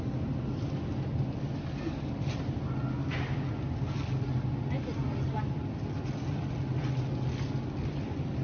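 Steady low hum of supermarket refrigeration equipment at an open meat display case, with a few faint rustles and clicks from plastic-wrapped meat packages being handled.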